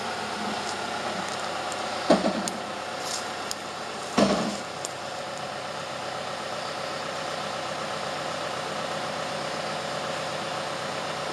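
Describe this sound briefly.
Farm tractor engine running steadily as it pulls a loaded log forwarder wagon.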